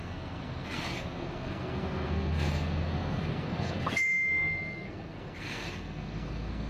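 An engine running with a steady low hum that swells about one and a half seconds in. About four seconds in, a short rising whistle settles into a clear high ringing tone, the loudest sound, held for about a second.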